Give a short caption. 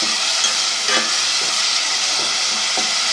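Minced meat sizzling steadily as it fries in ghee in a pot, with a spoon scraping and knocking against the pot several times as it is stirred.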